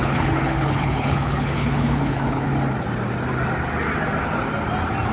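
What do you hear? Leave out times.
School bus engines running around a figure-eight track, a steady low drone that rises and falls in pitch as the buses speed up and slow down.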